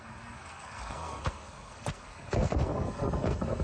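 Traffic on a wet city street heard from a moving vehicle: a steady road-noise bed, a couple of sharp clicks, and a loud rush of noise in the second half as a motorcycle comes up close alongside.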